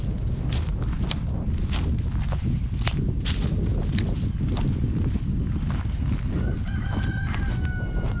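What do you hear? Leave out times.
Footsteps crunching over dry brush and bare ground under a steady low rumble.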